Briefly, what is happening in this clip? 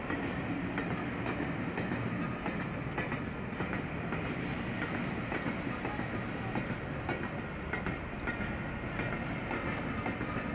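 Train of locomotive-hauled passenger coaches rolling steadily past, wheels clicking over the rail joints, with the steady rumble of the hauling diesel locomotives.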